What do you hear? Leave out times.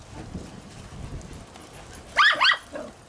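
A dog barking.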